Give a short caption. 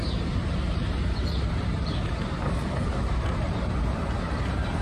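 Light street traffic: vehicles driving along a town street with a steady low rumble of engines and tyres.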